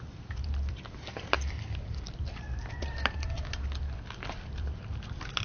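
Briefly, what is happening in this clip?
A pitbull–German shepherd mix chewing raw meat on the bone, held right at its mouth: irregular bites and crunches with sharp clicks of teeth, heard close up.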